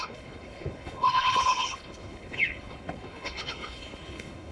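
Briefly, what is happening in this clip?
Young goat kids bleating: about a dozen short, high calls that rise and fall in pitch, coming at irregular intervals with quiet gaps between them.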